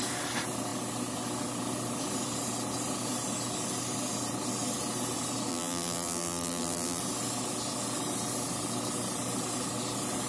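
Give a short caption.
Spray gun hissing as it lays a first coat of urethane clear on a model car body.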